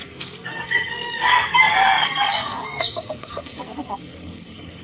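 A gamecock crows once: a single long crow starting about a second in and lasting about two seconds, followed by a few short clucks.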